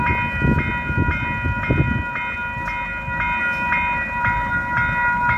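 Railway level-crossing warning bell ringing with even strokes about twice a second, sounding because a train is approaching. A low rumble runs under it for the first two seconds or so.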